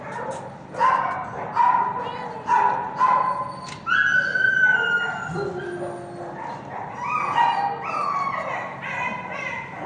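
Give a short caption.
Shelter dogs barking, yipping and whining in short, irregular calls that repeat throughout.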